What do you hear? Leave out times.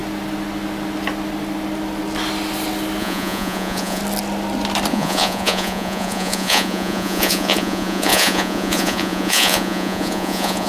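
Small objects on a workbench being moved and knocked about while someone searches for a tool.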